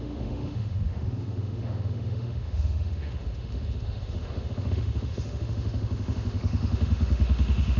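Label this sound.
motorcycle engine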